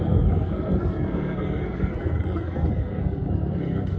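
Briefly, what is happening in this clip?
Bajaj Pulsar 200's single-cylinder engine running at road speed, with tyre and traffic noise.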